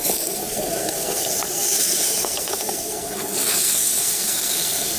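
Seasoned halibut fillets sizzling on a hot grill grate, a steady hiss, with a few light clicks of metal tongs against the grate as the pieces are lifted and turned.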